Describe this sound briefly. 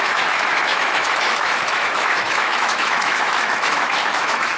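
Audience applauding.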